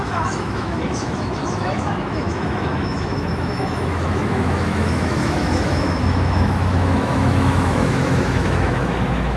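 City street traffic: steady road noise of passing cars and buses, with a low engine rumble that swells about halfway through as a vehicle passes close.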